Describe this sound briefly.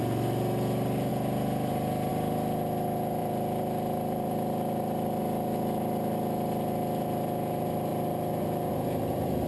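Blueprint Engines 540 big-block Chevy V8 and its exhaust heard from beneath the moving truck. The engine note rises and falls several times.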